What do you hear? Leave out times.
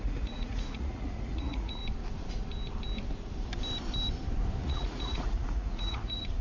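Drone remote controller giving its return-to-home alert.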